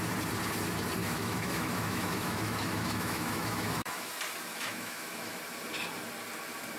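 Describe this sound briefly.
Wok cooking at a street-food stall: steady hissing and sizzling with scattered sharp metal clinks.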